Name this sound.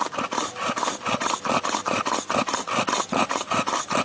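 rotary engine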